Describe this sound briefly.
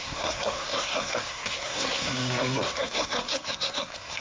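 Food sizzling as it fries in a pan.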